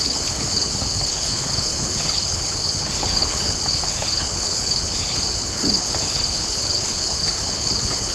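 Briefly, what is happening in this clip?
Steady high-pitched insect chorus of crickets, a pulsing trill over a continuous hiss.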